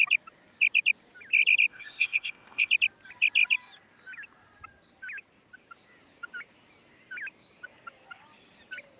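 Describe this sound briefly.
Female quail calling.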